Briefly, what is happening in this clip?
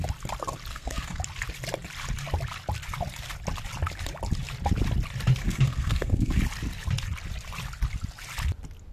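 Water poured from a clay jug splashes onto diced lamb liver in a stainless steel colander and trickles through, while a hand squishes and rubs the wet pieces to rinse them.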